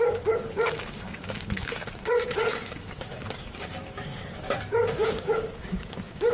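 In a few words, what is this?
dog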